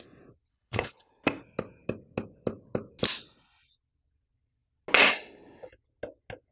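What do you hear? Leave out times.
Handling a round filter case and a folding pocket knife on a wooden table.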